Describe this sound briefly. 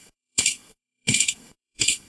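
Slow, faint typing on a computer keyboard.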